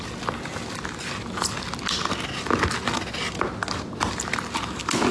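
Hands kneading and pulling sticky slime in a bowl as instant snow powder is worked in, making irregular small crackles and sticky clicks, with a sharper pop about two seconds in and another near the end.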